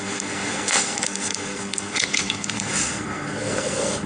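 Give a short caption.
Paper pages of a book being handled and leafed through: irregular crisp rustles and ticks, a few sharper ones, over a low steady hum.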